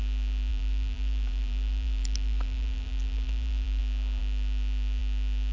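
Steady low electrical mains hum on the recording, with a couple of faint clicks a little over two seconds in.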